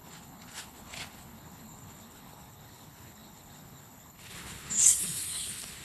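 Steady, thin, high insect trill in the background, with two faint clicks about a second in. About five seconds in, a sudden loud, hissy burst of noise lasts about a second and a half.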